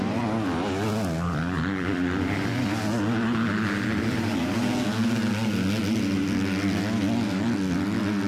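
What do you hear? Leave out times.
Motors running steadily, several pitches held together with a wavering, warbling edge over them.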